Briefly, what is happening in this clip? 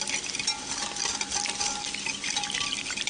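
Wire whisk stirring hot oil into ground dried chilies and spices in a glass measuring cup.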